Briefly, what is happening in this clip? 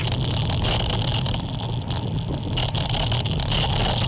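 Wind buffeting the microphone of a camera mounted on the front of a road bike moving at speed, a loud, steady rumble with irregular gusts.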